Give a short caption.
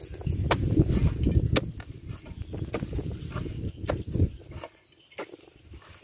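A long-handled spade chopping and levering into the clay soil and grass roots of a paddy bank: irregular sharp chops and scrapes.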